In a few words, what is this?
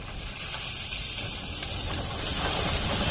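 car tyres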